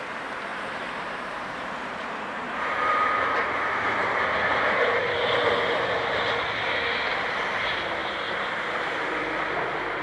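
Steady street traffic noise, then, abruptly louder from about two and a half seconds in, a tram rolling past on its rails, with a brief high steady whine soon after it starts.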